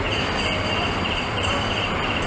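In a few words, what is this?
outdoor ambience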